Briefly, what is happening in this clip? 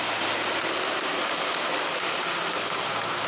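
Model railway trains rolling along the track: a steady metallic rattle of small wheels on rail, with irregular clicks over rail joints and a few sharper clicks.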